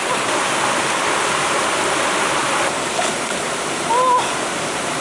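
Steady rush of flowing river water, with a brief high-pitched call about two-thirds of the way through.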